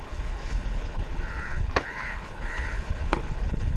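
Three short crow-like caws in quick succession, starting about one and a half seconds in, over a steady low rumble. Two sharp clicks fall in the middle of the calls.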